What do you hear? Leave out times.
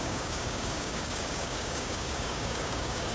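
Steady heavy rain falling from Hurricane Michael's rain bands, pouring onto lawns and a flooded street.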